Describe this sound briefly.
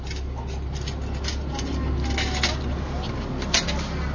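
A dog licking rice off a metal tray.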